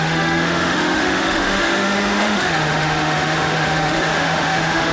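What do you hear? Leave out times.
Open-wheel formula race car's engine heard onboard at racing speed, over a steady rush of wind and tyre noise.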